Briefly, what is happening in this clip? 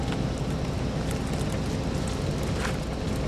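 Concrete mixer truck's engine running steadily while wet concrete pours down its discharge chute, with a steady rushing noise and scattered sharp ticks.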